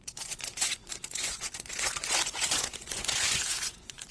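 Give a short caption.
Foil trading-card pack wrappers being crinkled and torn open by hand, with cards slid out and handled, in irregular bursts of crackling.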